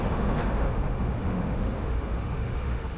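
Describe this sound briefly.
Loud, steady rumble of wind on the microphone and the rolling noise of fat-bike tyres on a packed dirt road during a fast downhill run, with a few small ticks from grit and gravel.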